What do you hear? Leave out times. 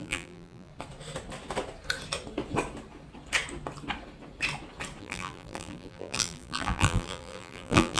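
Close-miked chewing and biting of meat and herbs eaten by hand.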